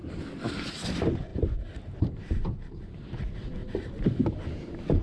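Handling noise on the microphone of a covered or pocketed camera: irregular low thumps and knocks with rubbing and a brief rush of hiss about half a second in.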